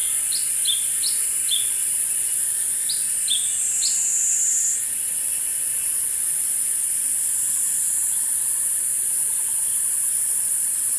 成功里, Puli Township, Taiwan - Birds singing and insect sounds
Birds singing and insect sounds
Zoom H2n MS+XY
Nantou County, Taiwan